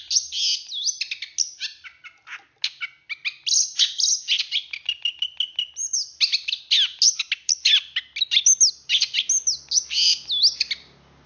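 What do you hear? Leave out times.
Long-tailed shrike (pentet) singing loud, fast runs of rapid chattering notes mixed with short gliding whistles, in long bursts separated by brief pauses.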